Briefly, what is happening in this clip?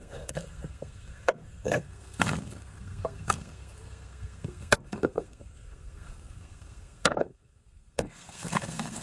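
A large steel cleaver chopping firm raw green mangoes on a wooden chopping board.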